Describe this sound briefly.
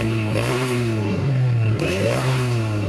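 Honda CG 125's single-cylinder four-stroke engine revved with the throttle: several quick blips.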